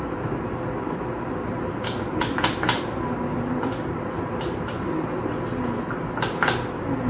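Wooden spatula and frying pan handled at a gas stove: a few sharp clicks and taps in two short clusters, over a steady fan-like hum.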